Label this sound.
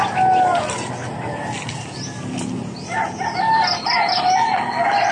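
rooster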